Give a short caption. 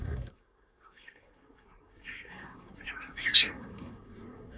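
Pet budgerigars chirping and warbling in irregular bursts.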